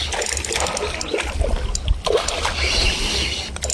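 Spinning reel cranked with many short, irregular clicks as a hooked fish is reeled in, under a steady rumble of wind on the microphone.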